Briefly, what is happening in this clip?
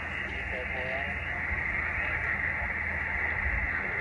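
Receiver static from the speaker of a Xiegu X6100 HF transceiver on the 20 metre band: steady band noise cut off sharply above the voice range, with faint warbling traces of weak signals now and then.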